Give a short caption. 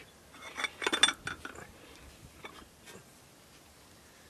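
Metal parts clinking and tapping by hand as a filter and its gasket are fitted and tightened on a Farmall M tractor engine, in irregular small knocks.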